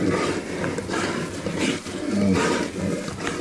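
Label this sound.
animal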